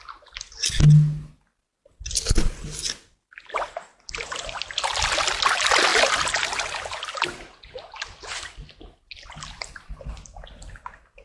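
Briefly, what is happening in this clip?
Shallow lake water splashing and sloshing in irregular bursts as a hooked rohu fish is played and landed by hand at the bank.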